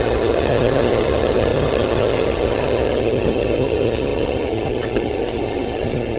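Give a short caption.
Remote-canister gas camping stove's burner.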